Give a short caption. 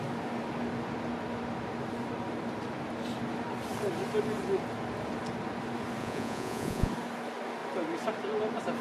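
Steady hum of the coastal ship's engines and machinery, holding a few constant tones.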